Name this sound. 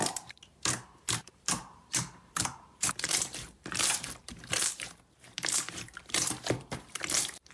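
slime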